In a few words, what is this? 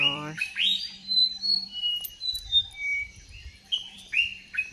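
footsteps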